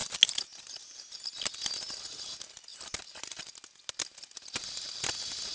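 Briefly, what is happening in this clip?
Sped-up sound of hands handling small plastic pieces and paper on a table: a dense, rapid stream of high-pitched clicks and rustles.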